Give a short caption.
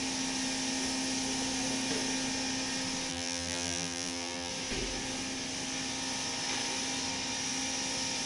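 A motor-driven machine starts up and runs steadily: an even blower-like rush with a low steady hum.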